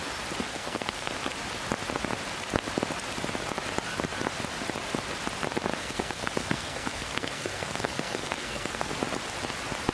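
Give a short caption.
Steady rain falling on forest leaves, a dense, even patter of drops. A few faint short chirps show now and then.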